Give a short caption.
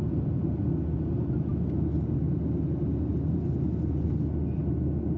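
Steady cabin noise inside a Boeing 737-800 in flight: its CFM56-7B turbofan engines and the airflow over the fuselage make a deep, even rumble, with a faint high steady whine above it.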